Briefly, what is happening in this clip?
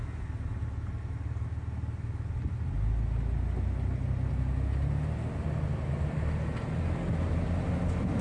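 Jeep Wrangler engine running at low speed as it creeps along a muddy, rutted trail, its low note rising and falling with the throttle. There are a few louder thumps along the way.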